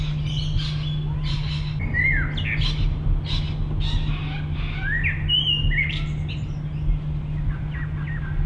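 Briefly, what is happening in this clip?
Backyard birds chirping and calling.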